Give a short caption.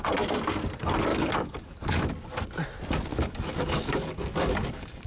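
Irregular knocks, thumps and clattering as a stuck landing net is tugged loose in a small boat, with clothing rubbing close to the microphone.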